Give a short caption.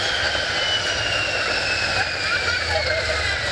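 Open-top ride vehicle running at speed: wind rushing over the microphone.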